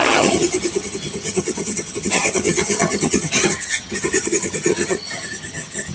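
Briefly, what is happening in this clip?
Graphite pencil shading on paper: faint, quick, repeated scratching strokes as the lead is worked back and forth.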